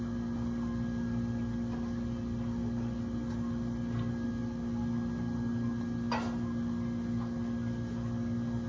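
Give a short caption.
Lemon-lime soda poured from a plastic bottle over ice into three plastic cups, fizzing, over a steady electrical hum that is the loudest thing throughout.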